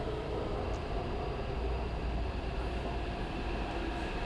公館站, Taipei City - walk into the MRT station
Traffic Sound, walk into the MRT station
Da’an District, Taipei City, Taiwan, 4 March 2016, 18:11